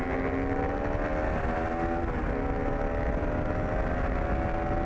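Bajaj Pulsar RS200's single-cylinder engine pulling hard under acceleration, its pitch climbing for about two seconds, dropping briefly at an upshift, then climbing again, with wind rumble underneath.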